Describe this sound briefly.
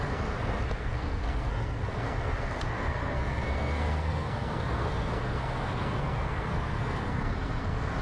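Busy city street traffic heard from a moving bicycle: passing cars and other motor vehicles over a steady low rumble.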